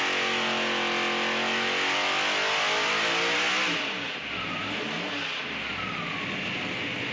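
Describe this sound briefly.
526 cubic-inch big-block Chevy racing engine with a four-barrel carburetor running on a test stand, revving high and shifting in pitch.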